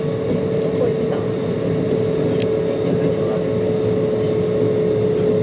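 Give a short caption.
Kintetsu 1249 series electric train running at speed, heard from inside the car: a steady rumble of wheels on rail under a steady whine from its Hitachi GTO-VVVF traction equipment, the whine's pitch falling slightly.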